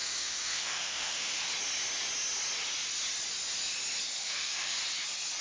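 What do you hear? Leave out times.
Diesel steam cleaner's wand jetting steam: a loud, steady hiss that shifts slightly in tone now and then.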